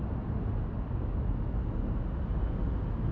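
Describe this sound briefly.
Steady low rushing noise.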